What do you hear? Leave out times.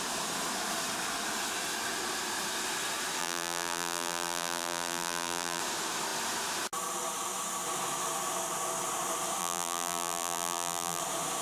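GWR Hall class 4-6-0 No. 4953 Pitchford Hall standing and blowing off steam: a loud, steady hiss.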